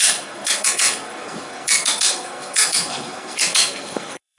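Newspaper spread on the floor crackling under a corgi puppy, in short sharp bursts that come in quick clusters, about a dozen in all, cutting off suddenly near the end.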